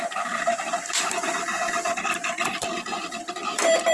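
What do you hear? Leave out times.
Morse code from a Hell Morsegeber, a punched-paper-tape Morse transmitter, sent as a steady 660 Hz tone keyed on and off in regular dots and dashes.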